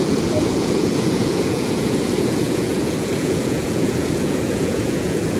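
Muddy floodwater of a wadi in spate rushing over its stony bed: a steady, even rushing.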